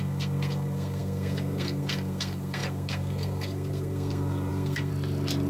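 A deck of tarot cards being hand-shuffled: a string of soft, irregular card clicks and flicks, a few each second, over a steady low hum.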